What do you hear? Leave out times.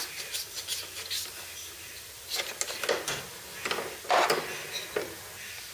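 Clicks, clinks and rubbing of small metal and plastic parts as the retractable landing-gear linkage of a model jet is worked by hand with a small tool.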